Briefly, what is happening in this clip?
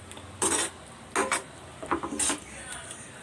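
A metal spoon scraping and knocking against a stainless steel pan while it stirs grated carrot cooking in milk, in about eight uneven strokes.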